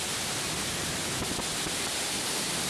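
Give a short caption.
Loud, steady rush of freefall wind over a helmet-mounted camera microphone.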